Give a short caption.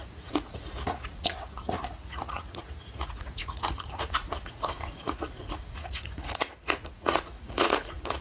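Close-miked chewing of a raw, crunchy green vegetable stalk: irregular wet crunches and crackles throughout.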